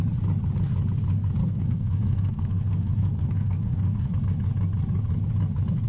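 LS-swapped 1972 Chevrolet C10's 6.0-litre LS V8 idling steadily just after a cold start at about −5 °C. It has the choppy idle of its Stage 3 cam.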